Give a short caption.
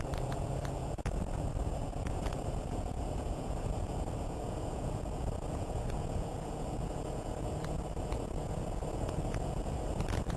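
Kawasaki Ninja sport bike's parallel-twin engine running at a steady cruise, mixed with heavy wind rush on the microphone and a few faint knocks.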